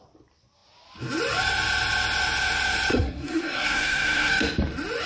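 550-watt servo spindle motor on an Emco Unimat 3 lathe starts about a second in with a rising whine, then runs steadily. Twice it brakes hard to a stop with a sharp click and spins straight back up, reversing on the fly, at the controller's acceleration and braking setting of 2.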